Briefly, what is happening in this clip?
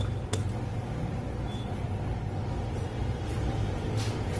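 Small sharp clicks and taps, about five of them at irregular gaps, as the internal connectors and parts of an opened iPad mini are handled, over a steady low hum.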